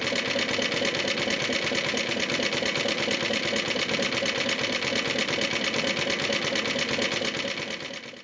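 The small single-cylinder engine of a Suffolk Colt motor mower from about 1958 running steadily at a fast, even beat. The sound fades out near the end.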